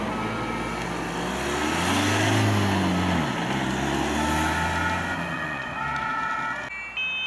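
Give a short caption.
German two-tone emergency sirens (Martinshorn) alternating between a high and a low note.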